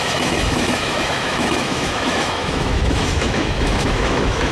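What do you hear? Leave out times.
Long container freight train running past at speed, its wheels clattering rhythmically over the rail joints in the loud, fast clickety-clack of jointed track.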